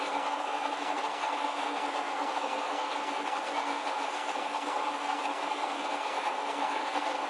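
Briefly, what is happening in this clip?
Microwave and infrared conveyor dryer running while it dries moulded pulp egg trays: a steady machine noise with a constant hum of several steady tones over a broad hiss.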